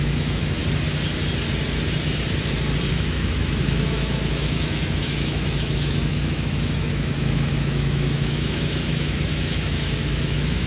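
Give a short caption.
An engine running steadily at a constant speed, a low even hum with no change in pitch.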